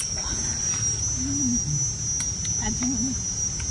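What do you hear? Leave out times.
Insects buzzing steadily on one high pitch, with a fainter higher tone above it.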